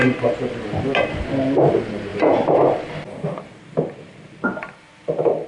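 A spatula stirring strips of bell pepper frying in a wide metal pan. It makes irregular scrapes, clinks and knocks against the pan over a light sizzle, busier in the first half and sparser after.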